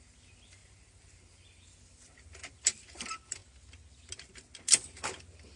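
Steel chain and scissor jack clinking and rattling as they are handled and unhooked, in scattered metallic clicks from about halfway in, loudest twice; quiet before that.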